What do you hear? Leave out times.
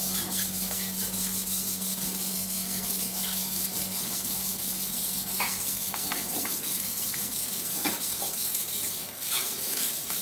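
Arduino quadruped spider robot walking: a steady whirring rasp from its leg servos, with scattered light clicks of its feet on the tile floor.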